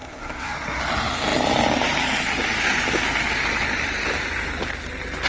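A car driving past on the street, its tyre and engine noise swelling and fading over a few seconds, with footsteps on the sidewalk.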